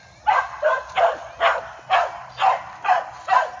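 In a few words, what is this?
dog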